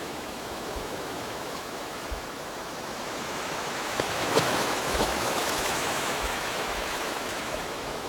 富基里, Shimen Dist., New Taipei City - The sound of the waves